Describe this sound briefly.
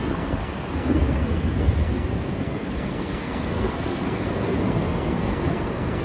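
Wind buffeting the microphone over rushing water and surf, as if from a moving jet ski.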